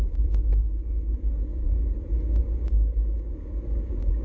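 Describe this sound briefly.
Wind buffeting a GoPro action camera's microphone on a moving bicycle: steady low wind noise with road and tyre noise.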